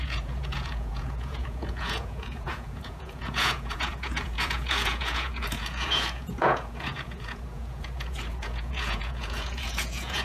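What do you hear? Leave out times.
Hands pulling the sticky, fibrous bulbs of flesh out of a halved jackfruit on a wooden cutting board: irregular soft scraping and rubbing.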